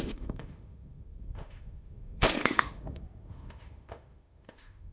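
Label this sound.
rifle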